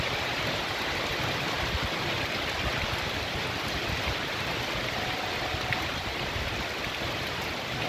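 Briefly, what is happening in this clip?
Heavy rain pouring steadily onto a paved street, with runoff water running along the surface.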